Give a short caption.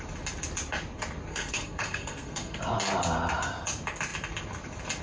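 Irregular soft crackling clicks from a fireplace video playing on a tablet.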